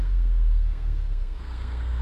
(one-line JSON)
{"title": "wengen, garden", "date": "2011-05-31 19:01:00", "description": "In einem, Privatgarten an einem frühen Frühlingsmorgen. Die Vögel im Wind und der Verkehr.\nInside a private garden in the early mornig time in spring. The birds in the wind and the traffic.\nProjekt - soundmap d - topographic field recordings and social ambiences", "latitude": "49.06", "longitude": "11.17", "altitude": "563", "timezone": "Europe/Berlin"}